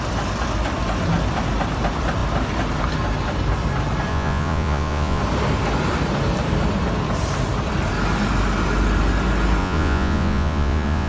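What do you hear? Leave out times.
Heavy diesel trucks running close by as they make a slow turn, their engines giving a steady low sound throughout.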